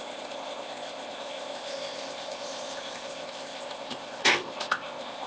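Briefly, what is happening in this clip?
Small Jet TL-25 turret lathe running, with a steady whine and machine noise.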